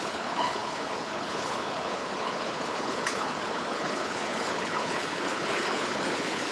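Freight train cars, a tank car then covered hoppers, rolling past with a steady noise of steel wheels on rail. There is a single sharp click about three seconds in.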